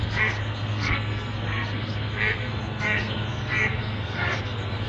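An animal's short call repeated evenly, about seven times, roughly one every two-thirds of a second, over a steady low hum.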